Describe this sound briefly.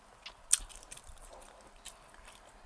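Close-miked eating sounds.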